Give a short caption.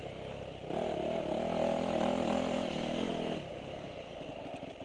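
Dirt bike engine on a rough singletrack trail, revving up and down with the throttle.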